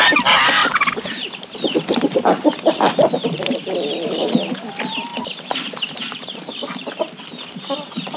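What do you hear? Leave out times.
Chickens clucking.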